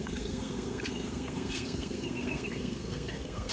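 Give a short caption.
Outdoor ambience: a steady low rumble with faint, high bird chirps and scattered small clicks.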